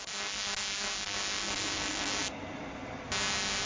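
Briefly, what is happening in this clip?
Three bursts of loud hiss, each starting and stopping abruptly.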